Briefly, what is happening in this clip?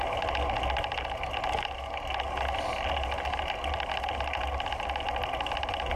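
Steady rushing wind and rolling rumble on a GoPro's microphone as it travels along a paved path, fluttering at the low end.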